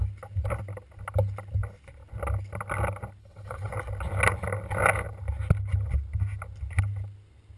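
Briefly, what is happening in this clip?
Paintball markers firing in fast strings of sharp pops.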